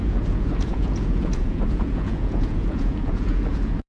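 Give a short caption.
Steady low rumbling noise of wind and movement on a running trail runner's camera microphone, with faint scattered ticks.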